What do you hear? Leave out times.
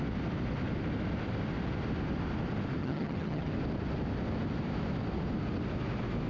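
Steady wind noise buffeting the microphone on a moving BMW R1200GS Adventure motorcycle, with the bike's running noise underneath.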